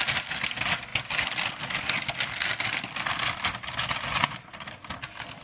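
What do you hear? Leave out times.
Dry popcorn kernels rattling and clicking as they are scooped from a crinkling plastic bag and poured into a paper bag, with paper rustling as the bag is handled and folded.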